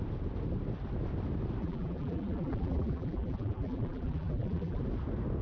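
Wind buffeting the microphone over the steady low rumble of a car driving along.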